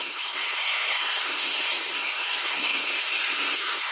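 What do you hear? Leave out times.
Bauer 20V cordless angle grinder with an abrasive disc grinding steel, working along the folded hem edge of a VW bus door skin to separate the outer skin from the door frame. A loud, steady, high-pitched grind.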